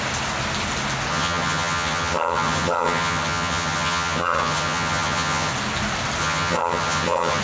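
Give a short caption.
Steady rain falling on garden plants and leaves. About eleven short, sharp sounds, several of them in quick pairs, stand out louder than the rain at irregular intervals.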